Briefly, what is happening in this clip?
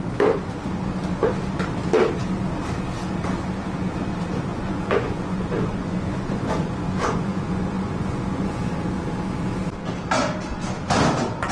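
Kitchen clatter.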